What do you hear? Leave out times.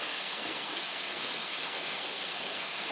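GWR King class steam locomotive No. 6023 King Edward II standing with a steady hiss of escaping steam.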